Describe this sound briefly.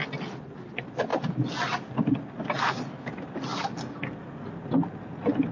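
Western WideOut XL snowplow blade pushing snow, heard faintly from inside the truck cab.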